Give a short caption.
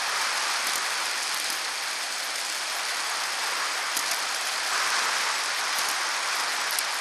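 Steady hiss of a bicycle rolling along a paved path, heard through a camera mounted on the bike: tyre and wind noise, with scattered small clicks and rattles from the bike.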